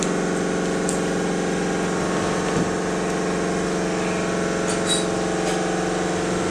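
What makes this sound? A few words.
jigsaw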